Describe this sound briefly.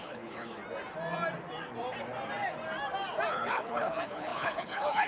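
Several voices calling out and talking over one another, none clear enough to make out words: touch football players and people at the ground.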